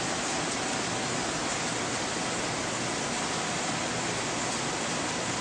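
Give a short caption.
Steady, even rushing hiss of equipment fans and air handling, unchanging throughout.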